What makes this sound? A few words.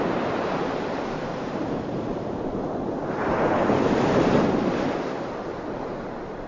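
ocean waves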